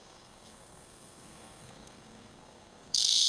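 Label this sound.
cicada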